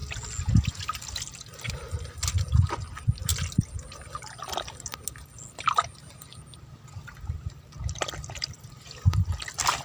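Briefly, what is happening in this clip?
Hands groping through mud and shallow muddy water, with irregular small splashes, drips and squelches.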